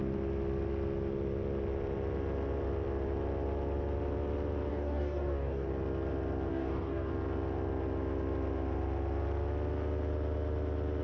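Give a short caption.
Paramotor engine and propeller running steadily in flight, its pitch rising and easing back a few times. A low rumble runs underneath.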